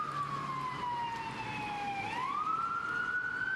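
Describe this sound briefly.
Police siren on a wail: each cycle the pitch climbs quickly.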